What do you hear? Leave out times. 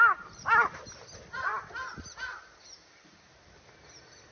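A crow cawing.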